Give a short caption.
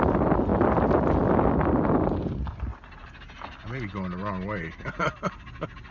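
A truck rolling slowly over a gravel road, heard from inside the cab.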